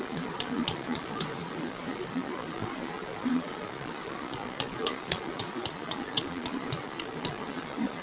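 Light fingertip taps on a small plastic funnel set in a nail polish bottle, knocking mica powder down into the polish: a few sharp ticks early, then a quicker run of about four or five ticks a second about five seconds in.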